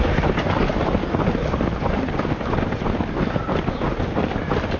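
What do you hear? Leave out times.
Running footfalls on asphalt and wind rushing over a GoPro carried by a runner: a continuous rhythmic pounding under a steady rushing noise.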